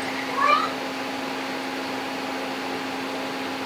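A cat's single short, faint meow, rising in pitch, about half a second in, over a faint steady hum.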